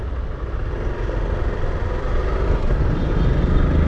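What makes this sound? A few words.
motorcycle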